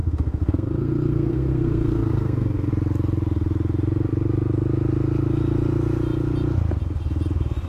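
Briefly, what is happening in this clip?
Motorcycle exhaust running loud with the DB killer (silencer baffle) removed, the bike cruising at a steady engine speed.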